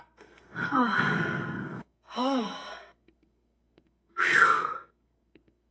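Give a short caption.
A string of about eight short recorded human sighs and breathy exhalations, one after another with short pauses between, most with a quick rise and fall in pitch. They are nonverbal vocal bursts expressing relief and tiredness.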